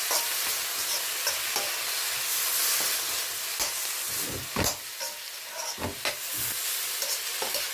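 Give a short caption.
Vegetables sizzling in a hot wok while a spatula stirs and scrapes them, with scattered clicks and occasional louder knocks of the spatula against the pan.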